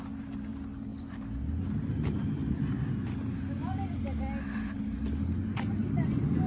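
Wind rumbling on the phone microphone while the camera walks along a snowy path, growing stronger about one and a half seconds in.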